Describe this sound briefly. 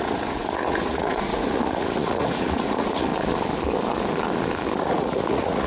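Domestic cat purring steadily.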